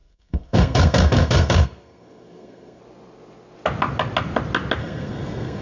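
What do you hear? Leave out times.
Knocking on a door.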